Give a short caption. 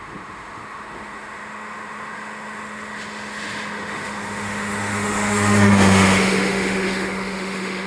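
A motor vehicle passing by.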